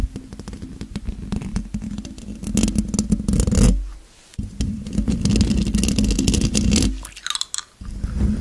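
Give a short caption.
Long fingernails scratching the metal mesh grille of a silver condenser microphone right at the capsule.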